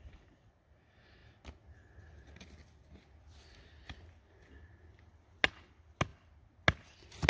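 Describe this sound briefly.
Sharp knocks and clacks of hard rock samples being handled and knocked against stone.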